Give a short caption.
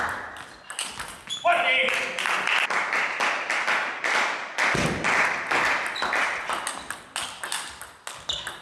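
Table tennis rallies: the ball clicking sharply off the bats and the table in quick back-and-forth strokes, with voices in a large hall.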